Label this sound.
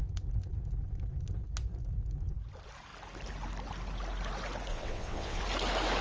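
birds, fire, water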